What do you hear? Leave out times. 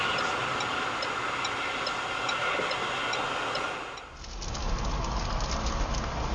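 Dashcam cabin audio of a car driving on a wet road.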